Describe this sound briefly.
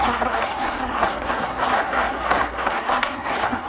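Gold-stripping liquid sloshing and churning in a tall plastic bucket as a stainless steel mesh basket of scrap is jerked rapidly up and down in it. This vigorous agitation speeds the stripping.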